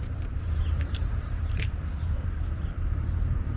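Open-air ambience: a steady low rumble with faint, scattered bird chirps and a couple of light clicks.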